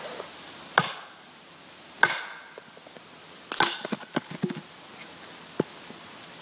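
Batoning with a Ka-Bar Large Heavy Bowie: a wooden baton strikes the knife's spine to split an upright log. Three sharp knocks come a little over a second apart, then a quick run of lighter taps, and one more knock near the end.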